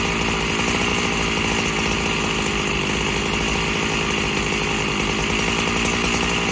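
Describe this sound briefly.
Husqvarna 365 Special two-stroke chainsaw idling steadily, its idle speed dipping slightly a few times.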